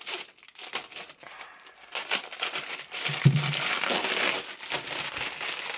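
Clear plastic wrapping crinkling and rustling as it is pulled off a padded cubing bag, in scattered crackles at first, then more continuous from about two seconds in. A brief low thump comes about halfway through.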